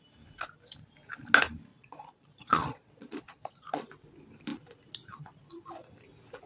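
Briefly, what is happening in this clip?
Close-miked biting and chewing of crunchy grey chunks coated in a wet grey paste. Irregular crisp crunches come with wet, sticky mouth sounds.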